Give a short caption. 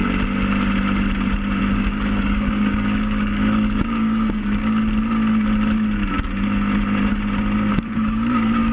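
SSR 110 pit bike's single-cylinder four-stroke engine running at steady cruising revs while under way, its pitch wavering slightly with the throttle.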